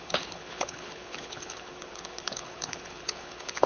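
Small screwdriver turning a tiny screw out of a circuit board: scattered light clicks and scrapes of metal on metal, more of them near the end, with one sharper click just before it ends.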